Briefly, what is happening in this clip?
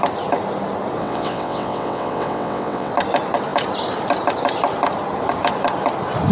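Small songbirds calling.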